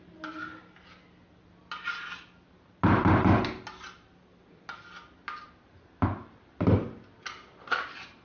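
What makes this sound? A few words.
potato ricer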